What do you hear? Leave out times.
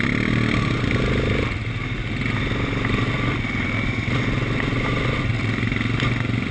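Quad bike engine running close under the rider.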